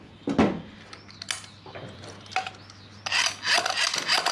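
Toyota 1UZ VVTi drive-by-wire throttle body handled on a bench: a few knocks and clicks, then from about three seconds in a quick run of metallic clicking as the butterfly is turned by hand, driving the gears of the throttle motor inside.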